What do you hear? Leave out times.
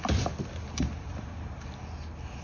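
Two kittens wrestling in a cardboard box, their scuffle making thumps and knocks against the box and the floor.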